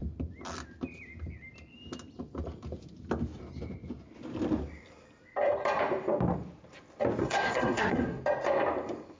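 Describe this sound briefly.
Clicks, knocks and scrapes of hand tools and metal fittings while a fuel tank strap is fitted under a Humvee.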